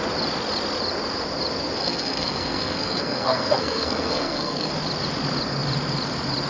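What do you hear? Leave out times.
Field insects, crickets by the sound of it, chirping in a steady high pulsing trill.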